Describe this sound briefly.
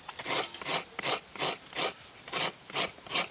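Fresh coconut being grated by hand, the half coconut's flesh rubbed against the ridged inside of a bowl.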